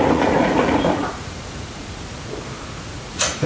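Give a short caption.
Water bubbling in the glass base of an Elmas Nargile 632 Turkish narghile as a long draw is pulled through the hose.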